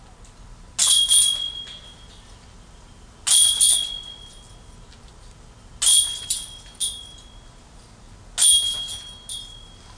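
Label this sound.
disc golf basket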